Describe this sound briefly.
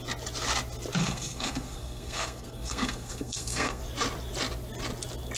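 Close, small handling and mouth noises.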